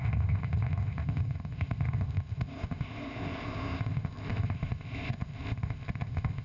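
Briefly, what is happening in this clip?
Off-road vehicle engine running steadily as it drives along a sand track, a constant low drone with a rough rumble over it and a higher engine note that comes and goes.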